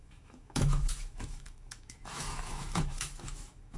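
Cardboard box being handled and opened by gloved hands: a loud sharp knock about half a second in, then a scraping rustle of cardboard with several more clicks in the second half.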